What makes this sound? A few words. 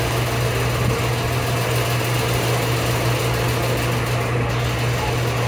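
machine hum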